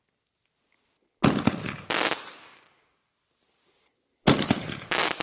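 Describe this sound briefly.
Legend Fireworks Ground Zero mine shells firing from a mortar tube.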